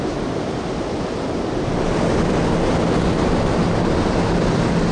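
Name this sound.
boat engine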